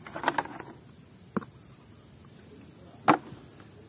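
Muddy plastic toy vehicles knocking against each other and the plastic basin as they are handled: a few light clacks and one sharper knock about three seconds in.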